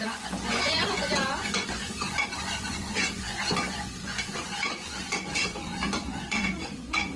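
A metal ladle stirs and scrapes chicken curry in an open aluminium pressure cooker, clinking sharply against the pot every second or so while the curry sizzles.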